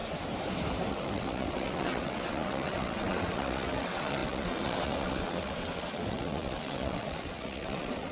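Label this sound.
ocean waves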